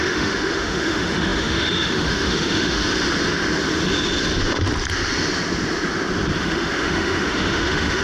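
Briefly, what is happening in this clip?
Steady rush of big whitewater rapids on a river in high flow, heard close up from the kayak.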